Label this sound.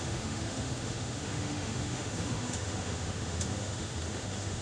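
engine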